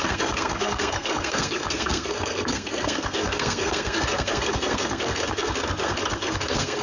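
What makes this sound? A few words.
hit-and-miss engine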